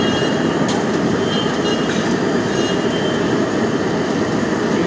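A large batch of potato fritters deep-frying in a kadai of hot oil, a steady dense sizzle.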